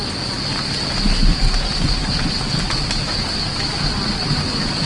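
Insects droning steadily on one high, even pitch, over a low rumble with a few faint clicks. A low thump about one and a half seconds in is the loudest moment.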